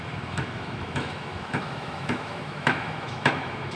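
Steady, regular ticking, a sharp tick a little under twice a second, growing louder over the last couple of seconds.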